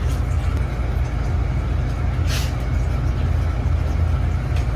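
Steady low hum of background noise, with a brief hiss about halfway through.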